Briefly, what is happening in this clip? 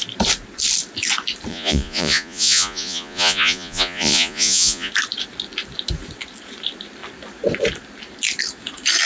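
Close-miked eating of chicken liver and gizzard curry with rice: a dense run of wet chewing, lip smacks and sticky mouth clicks, with occasional crunchy bites in between.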